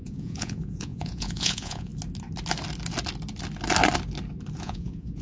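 A foil trading-card pack wrapper from a Topps Star Wars Chrome Galaxy box being torn open by hand, crinkling and ripping in a run of crackly tears that are loudest about one and a half seconds in and again around three and a half seconds in.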